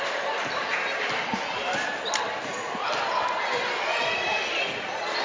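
Gym sounds of a basketball game in progress: a basketball dribbled on the hardwood court, giving a few faint knocks over a low background of crowd chatter in the large hall.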